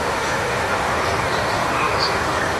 Soundscapes > Nature
Birds on the coast 1
birds, gull, field-recording, bird, waves, coast, nature